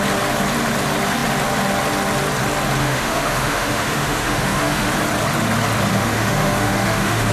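Creek water rushing and splashing over rocks in a small cascade, a steady rush with a faint low hum underneath.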